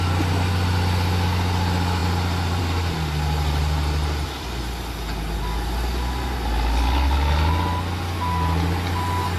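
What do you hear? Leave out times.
Diesel engine of a Caterpillar 140H motor grader running steadily under load.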